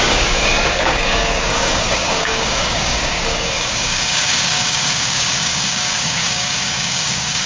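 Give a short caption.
John Deere 8370R tractor's six-cylinder diesel engine running under load while it pulls a Horsch Pronto seed drill through the soil, with the drill working alongside.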